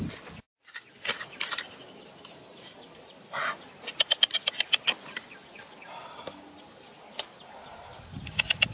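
A trowel and bare hands scraping and raking through stony, gravelly soil. The sound cuts out briefly about half a second in. A bird chirps in quick runs of short notes in the middle and near the end.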